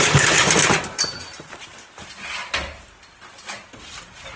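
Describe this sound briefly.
A snowblower's 10 HP Tecumseh engine running as the machine is walked along.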